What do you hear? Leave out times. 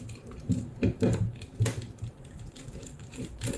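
Scattered small clicks and taps of a screwdriver, small screws and a 3D-printed plastic motor mount being handled.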